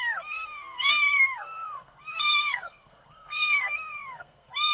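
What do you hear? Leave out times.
Young kittens meowing over and over.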